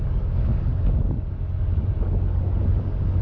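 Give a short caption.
2.7-litre twin-plug air-cooled flat-six of a 1972 Porsche 914-6 running steadily while the car cruises, heard from the open cockpit with wind buffeting the microphone.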